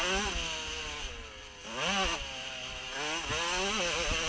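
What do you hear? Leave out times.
Motocross bike engine heard from the onboard camera, revving up and dropping back again and again as the rider accelerates, shifts and rolls off around the dirt track, over a low rough rumble.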